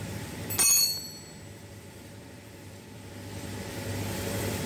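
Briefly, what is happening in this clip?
Metal clinks of a wrench working on a diesel fuel filter.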